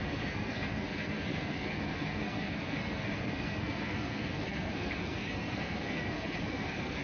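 SSINDU SS145 heavy-duty sheet-fed offset printing press running in production: a steady, even mechanical running noise that holds at one level throughout.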